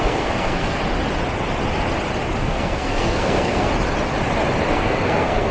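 Steady wash of low surf breaking along a sandy shore, with wind rumbling on the microphone.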